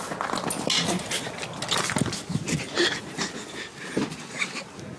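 A sharp knock about a second in, then several softer knocks and scuffling.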